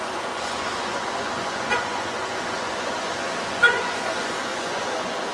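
Steady outdoor city background noise, with two short, sharp ringing sounds about two seconds apart, the second the louder.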